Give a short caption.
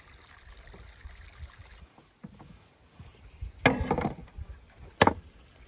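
A metal rolling pin rolls over dough on a wooden board with a low, steady rumble.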